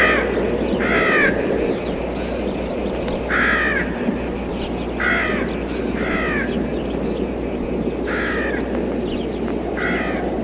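Crows cawing from a film soundtrack: about seven short caws, mostly in pairs about a second apart, over a steady low background hiss.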